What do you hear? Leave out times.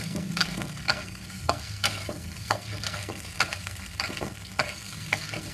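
Squid rings sizzling in an aluminium wok while a metal spatula stirs them, with many sharp scrapes and taps of metal on the pan over a steady frying hiss. This is a short first sauté to draw the dirt out of the squid.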